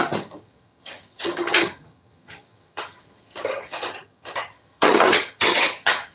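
A string of irregular clunks and knocks as a portable embroidery machine is lifted off a wooden bench and carried off, loudest about five to six seconds in.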